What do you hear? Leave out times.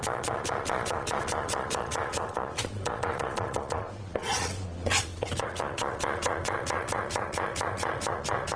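Kitchen knife rapidly slicing onions on a plastic cutting board, a fast even run of strokes with a few short pauses.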